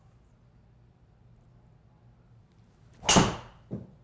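A PING G425 LST driver strikes a teed golf ball about three seconds in: a loud, sharp crack of the clubhead that fades over about half a second. A shorter, duller knock follows just under a second later as the ball hits the simulator's impact screen.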